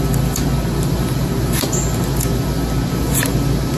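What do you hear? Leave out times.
Playing cards being laid one at a time onto a pile on a metal mesh table.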